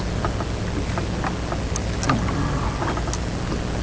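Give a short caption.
Small wooden fishing boat (bangka) at sea: a steady low hum with scattered light clicks and knocks.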